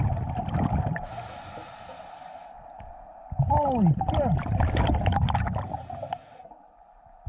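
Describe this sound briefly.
Scuba diver breathing through a regulator underwater: short hissing inhalations alternating with long, loud bubbling exhalations, about four breaths, over a steady hum.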